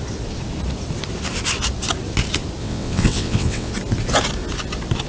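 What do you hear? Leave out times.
Trading cards being handled.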